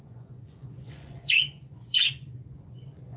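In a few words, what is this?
budgie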